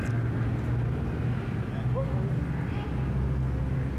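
Fuel-injected Ford 5.0 HO pushrod V8 idling with a steady low hum.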